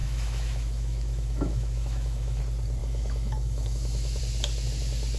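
Chocolate porter beer poured from a bottle into a Dutch oven of simmering stock, with faint bubbling and ticks. A fizzing hiss from the foaming beer builds from about four seconds in, over a steady low hum.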